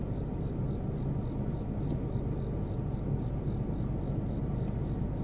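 Crickets trilling steadily, a continuous high note with a faint regular pulsing beneath it, over a low steady background noise. A single faint click comes about one and a half seconds in.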